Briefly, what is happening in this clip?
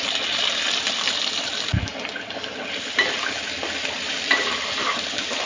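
Rice grains sizzling in hot oil in a pressure cooker as they are poured in and stirred with a wooden spatula, which scrapes and clicks against the pan.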